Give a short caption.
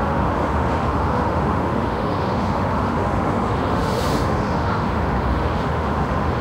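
Lakeside ambience: a steady low background rumble with scattered short calls from ducks and other waterbirds.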